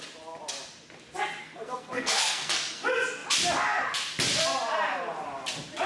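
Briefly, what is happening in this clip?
Kendo practice: repeated kiai shouts mixed with many sharp cracks of bamboo shinai striking armour and feet stamping on a wooden floor, a dozen or so impacts with the shouts in between.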